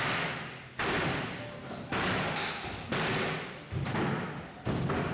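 Heavy thuds about once a second, seven in all, each ringing out for most of a second.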